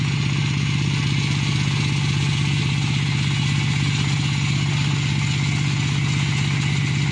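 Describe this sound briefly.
The 38 HP diesel engine of a tracked concrete floor saw runs steadily under load while its blade cuts wet concrete. It gives a constant low engine drone with a steady high grinding hiss from the blade on top.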